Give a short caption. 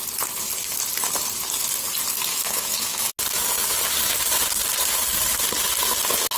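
Eggs frying in a pan: a steady sizzle with many small crackles and pops.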